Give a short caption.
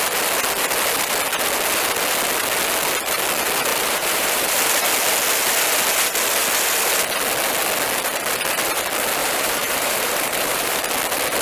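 Steady loud roar of in-flight aircraft noise aboard a KC-130J Hercules tanker: rushing airstream and engine noise, with constant crackling of wind buffeting the microphone.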